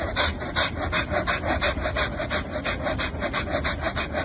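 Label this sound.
dog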